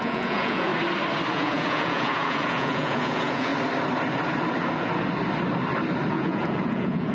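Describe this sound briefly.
A formation of military jets passing overhead.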